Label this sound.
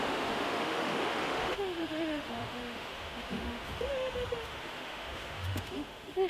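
running water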